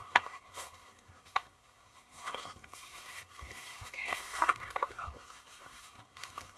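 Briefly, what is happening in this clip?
Paper handling: rustling and scraping as a plastic folding tool is pressed and rubbed along a paper envelope's edge, with scattered light clicks and taps.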